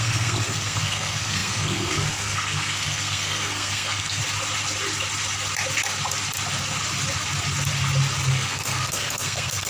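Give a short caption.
Water in a koi holding tub.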